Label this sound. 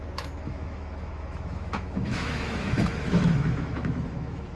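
electric train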